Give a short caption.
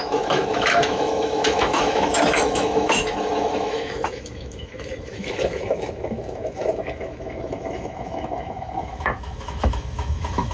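Crockery and utensils clinking and knocking on a kitchen worktop while tea is made: a run of sharp clinks and clatters.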